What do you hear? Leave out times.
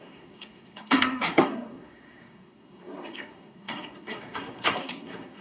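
Metal knocks and clicks from a cable home-gym machine.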